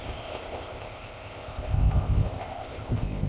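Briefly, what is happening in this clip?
Sangi Railway 270 series narrow-gauge electric train running.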